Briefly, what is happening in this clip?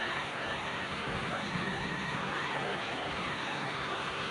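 Small generator running steadily, a constant engine noise that does not change.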